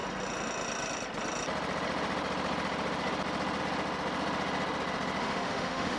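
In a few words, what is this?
sawmill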